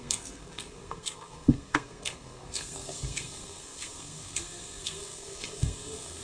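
A canned drink being handled and poured into a drinking glass: clicks and a couple of knocks in the first two seconds, then a soft steady pour with light ticks from about three seconds in.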